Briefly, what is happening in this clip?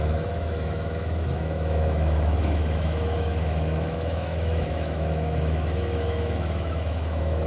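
Cat 289C compact track loader's diesel engine running steadily as the machine drives and turns.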